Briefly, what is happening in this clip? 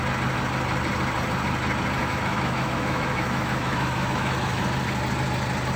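Engine of a motorized outrigger passenger boat running steadily.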